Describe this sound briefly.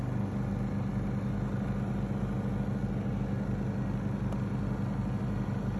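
Two Honda inverter generators running on house natural gas, a steady engine hum that changes speed as the electrical load of a heat gun and space heater changes.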